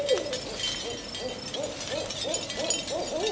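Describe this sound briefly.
Owl-like hooting.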